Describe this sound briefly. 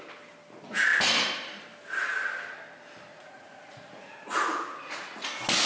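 Heavy breathing under load.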